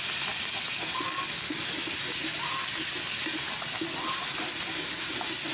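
Fish sauce sizzling as it hits hot oil and fried pounded curry paste in a metal pot, stirred with a wooden spatula. The sizzle is steady and eases off near the end.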